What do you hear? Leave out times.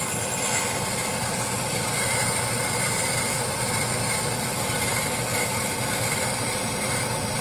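Handheld gas torch on a yellow fuel cylinder, burning with a steady, even hiss as its flame heats a copper refrigerant tube at a brass access valve for brazing.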